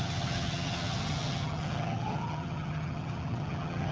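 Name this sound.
fire hose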